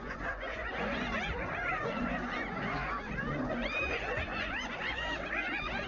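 A pack of spotted hyenas giggling, many high cries that rise and fall, overlapping without a break. This is the excited, stressed giggle hyenas give in a fight with a lion.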